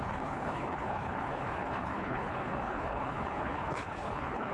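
Steady airliner cabin noise in flight: the even rumble and rush of an Airbus A330's engines and airflow, heard from inside the cabin.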